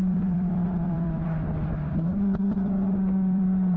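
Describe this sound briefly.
Honda Civic Type R FN2's K20 four-cylinder exhaust under hard acceleration.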